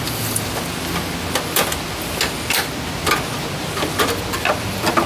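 Scattered light clicks and taps at irregular spacing, about a dozen in all, as hands handle and fit parts of a car's battery tray in the engine bay.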